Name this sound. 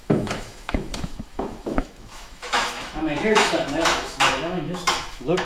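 footsteps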